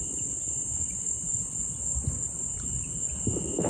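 Night insects such as crickets chirring in a steady high drone, with a second steady thin tone beneath it. A dull thump sounds about three and a half seconds in.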